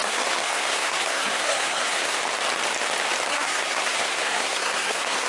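Heavy rain pouring steadily, falling on the tarp shelter overhead and the surrounding forest.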